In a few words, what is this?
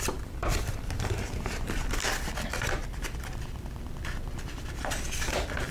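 clicks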